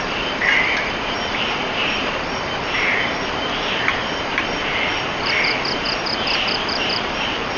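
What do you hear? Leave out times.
Chorus of insects and frogs: a steady high insect trill, a pulsed chirping that comes in short runs again and again, and scattered frog calls.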